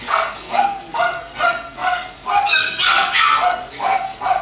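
Six-week-old Morkie puppy giving a quick string of about ten short, high-pitched yips, roughly two a second, while play-biting a hand. The yips are loudest a little past the middle.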